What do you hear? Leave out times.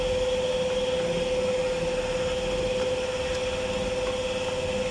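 A steady hum held on one unchanging mid-high note, over faint background noise.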